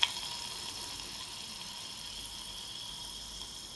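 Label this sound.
liquid nitrogen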